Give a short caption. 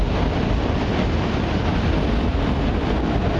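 Freight train's autoracks and boxcars rolling past, a steady rumble of steel wheels on rail.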